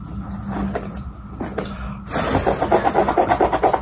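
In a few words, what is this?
comb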